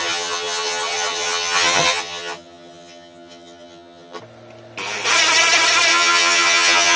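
Electric screwdriver whirring in two runs as it drives screws back in: the first stops about two seconds in, and the second starts about four and a half seconds in and cuts off sharply near the end.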